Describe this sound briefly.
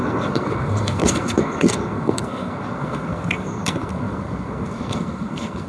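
A quick cluster of four sharp knocks.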